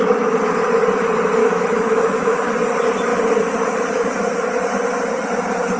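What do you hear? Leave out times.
A colony of honeybees buzzing in a dense, steady hum as they are disturbed and scooped by hand out of a hollow log hive.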